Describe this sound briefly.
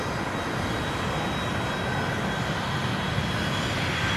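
Twin-engine jet airliner at takeoff thrust, a steady jet roar on its takeoff roll.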